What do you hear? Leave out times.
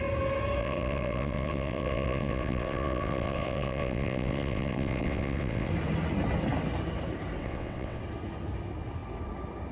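GWR Intercity Express bi-mode train running through on its diesel engines, a steady whine with a slowly rising tone as it comes past.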